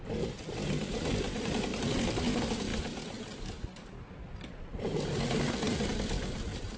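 A black Shakti sewing machine stitching through paper edged with binding: two runs of stitching with a short pause between them, about three and a half seconds in.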